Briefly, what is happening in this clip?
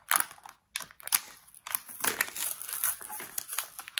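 Plastic blister pack on a cardboard backing card being picked at and pulled apart by hand.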